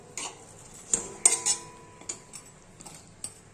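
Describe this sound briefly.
A metal utensil clinking against a metal pan: about eight sharp clinks at uneven intervals, each ringing briefly.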